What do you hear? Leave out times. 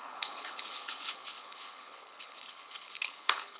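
Folded paper units of a 3D origami model rustling and clicking as they are handled and pushed into the gaps.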